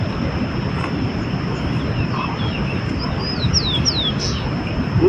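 A bird calling a quick series of about four downward-sliding whistled notes about halfway through, over steady outdoor background noise.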